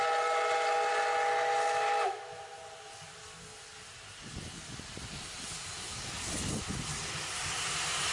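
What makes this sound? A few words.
steam locomotive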